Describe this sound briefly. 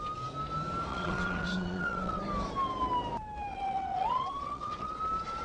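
Emergency vehicle siren in a slow wail.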